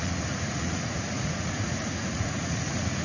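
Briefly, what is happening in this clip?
Steady rush of water running along a narrow irrigation ditch, with a few faint light clicks as a hoe works the ditch bank.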